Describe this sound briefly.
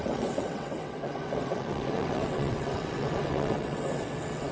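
A long empty freight train of container flat wagons passing, its wheels rumbling and rattling on the rails with high-pitched wheel squeal coming and going.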